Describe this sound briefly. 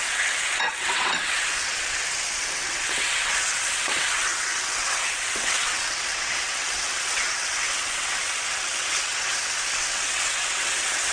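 Cubes of meat searing in hot butter in a stainless frying pan, a steady sizzle stirred with a wooden spatula that knocks against the pan now and then.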